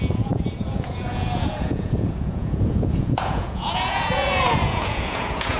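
Voices calling out across a baseball ground, with a loud, drawn-out wavering shout starting about three seconds in. A steady low rumble runs underneath.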